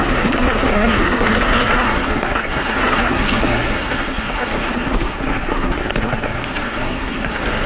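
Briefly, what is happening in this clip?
Mountain bike rolling down a rocky dirt trail: a steady gritty hiss of the tyres on dirt and gravel, with scattered clicks and rattles from the bike.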